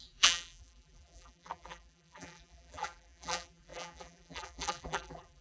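Metal palette knife scraping and spreading thick structure paste over a canvas, in a series of short strokes; the two near the start are the loudest.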